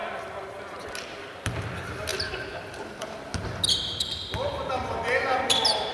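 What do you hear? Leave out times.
Sounds of a basketball game echoing in a large, near-empty arena: players' voices calling out, a basketball bouncing on the hardwood court, and short high squeaks of sneakers.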